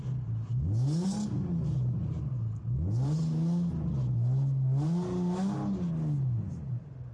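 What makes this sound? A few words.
car engine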